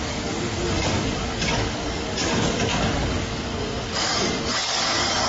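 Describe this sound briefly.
Pneumatic doors of a Keikyu 800 series train closing.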